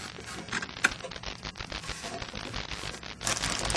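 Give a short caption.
Cardboard packaging being handled.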